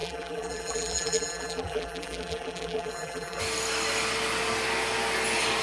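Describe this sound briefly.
CNC lathe spindle running with a steady whine while a carbide turning insert cuts a metal hose barb connector, giving a continuous hissing, grinding cutting noise.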